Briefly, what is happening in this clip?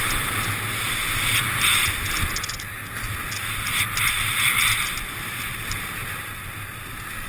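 Mountain bike descending a dirt-and-gravel trail at speed: tyres rolling and crunching over the surface, the bike rattling, and wind on the camera microphone.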